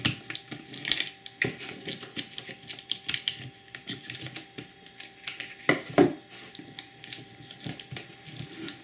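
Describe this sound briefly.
Plastic shrink wrap on a cardboard card box crinkling and tearing as it is cut with scissors and peeled away.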